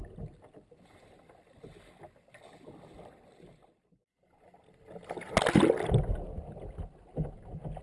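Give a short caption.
Water splashing and rushing over a kayak's bow-mounted camera as the bow dips under the surface. The sound breaks off briefly.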